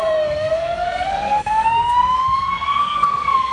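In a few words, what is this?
siren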